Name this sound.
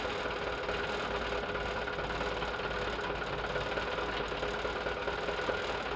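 machine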